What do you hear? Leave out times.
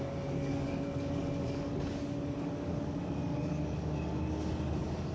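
Bus interior noise while travelling at speed: engine and tyre rumble with a drivetrain whine that climbs slowly in pitch as the bus gathers speed, and a faint high-pitched squeal above it.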